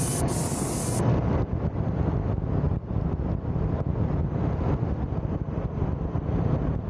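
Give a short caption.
Logosol B751 Pro electric band sawmill running and cutting a thin board off a squared timber beam: a steady sawing hiss of the blade in the wood over the running electric motor.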